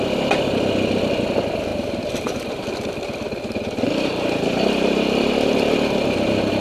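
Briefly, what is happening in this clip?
KTM enduro dirt bike engine running on a trail ride, close up from the helmet, its revs rising and falling repeatedly.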